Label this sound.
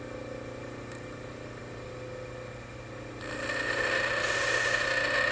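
bench grinder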